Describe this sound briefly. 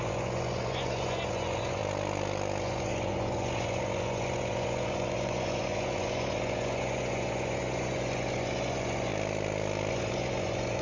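Farmtrac 60 tractor's three-cylinder diesel engine running hard under heavy load as it drags a harrow through soft tilled soil, a steady, unbroken drone.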